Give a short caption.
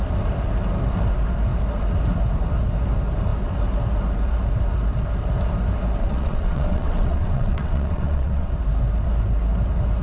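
Steady wind rush over the camera microphone of a road bike moving at about 18 mph, mixed with tyre noise on the asphalt.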